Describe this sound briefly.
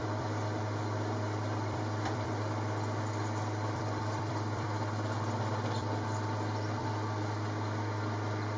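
Metal lathe running steadily with a strong low hum while a twist drill bores into a nylon bar spinning in the four-jaw chuck.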